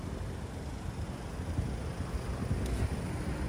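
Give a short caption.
City street noise.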